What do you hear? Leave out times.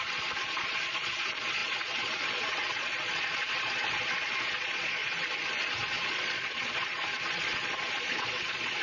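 Fish pieces deep-frying in hot oil in an iron kadhai, a steady loud sizzle.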